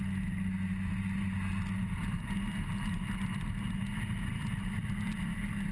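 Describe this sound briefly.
Yamaha FZ1 motorcycle's inline-four engine running at steady cruising revs.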